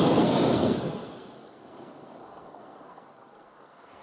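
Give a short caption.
Sea waves breaking on a pebble beach and against a concrete pier.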